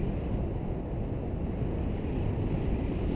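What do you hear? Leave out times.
Wind from the flight's airspeed rushing over a handheld camera's microphone during a tandem paraglider flight: a loud, steady rush strongest in the low end.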